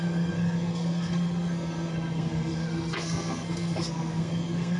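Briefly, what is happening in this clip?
Grapple loader truck's diesel engine running with a steady hum while it powers the hydraulic boom picking up brush.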